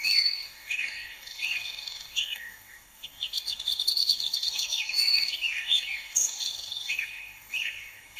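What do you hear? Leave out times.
A bird singing.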